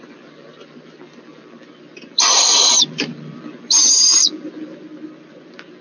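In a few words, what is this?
owlet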